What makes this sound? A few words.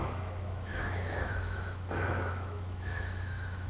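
breathing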